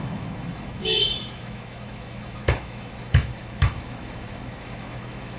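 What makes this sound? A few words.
vehicle horn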